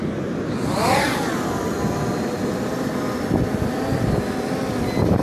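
Quadcopter drone taking off: its motors spin up with a whine that sweeps in pitch about a second in, then settle into a steady hovering buzz.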